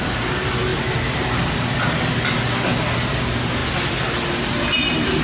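Supermarket background noise: a steady low hum and even hiss from the store's refrigerated display cases and ventilation, with a few faint ticks.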